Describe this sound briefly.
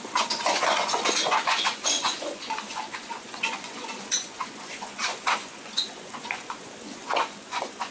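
Irregular light clicks and patter of a Shiba Inu puppy's and an adult Shiba's claws on a wood-laminate floor as they move about.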